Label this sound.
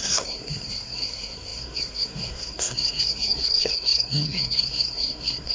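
cricket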